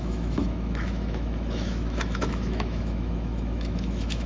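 Cardboard speaker box being handled and opened: the flip lid swung open and an inner cardboard lid lifted, giving light scuffs and a sharp tap about half a second in, with a few softer taps later, over a steady low hum.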